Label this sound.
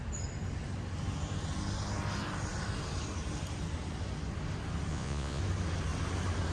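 road traffic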